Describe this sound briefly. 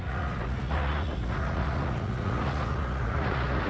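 Motorcycle running at road speed through traffic, its engine and road noise mixed with wind rushing over the action camera's microphone.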